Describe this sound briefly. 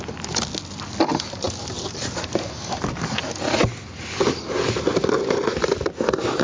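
Cardboard shipping box being handled: the stapled flaps are pulled open and the cardboard packing inside is pushed about, making irregular crackles, clicks and rustles.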